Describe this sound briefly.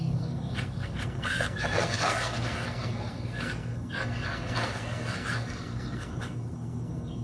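Small electric RC trucks driving in over gravelly asphalt.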